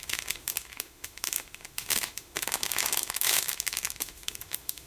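Clear plastic packaging bag crinkling in irregular bursts as hands handle the squishy inside it, louder twice, about two and three and a half seconds in.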